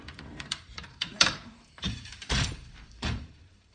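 Wooden floor loom being worked: the beater knocking the rag weft into place and the shafts clunking as the shed changes, a run of wooden knocks and heavier thuds with small clicks and rattles between.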